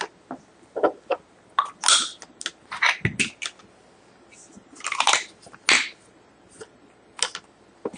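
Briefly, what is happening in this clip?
Small plastic clicks and crinkling rustles from handling a capped syringe and the packaging of an injection needle.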